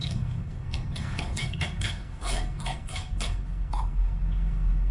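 Metal spoon stirring a thin dipping sauce in a stone mortar, clinking and scraping against the stone in irregular strokes as the sugar is dissolved. A steady low hum runs underneath.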